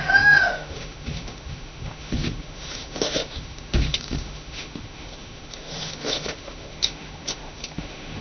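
A rooster's crow ends in the first second. After that come quiet chewing and scattered small clicks and scrapes of fingers on a stainless-steel plate as a meal is eaten by hand.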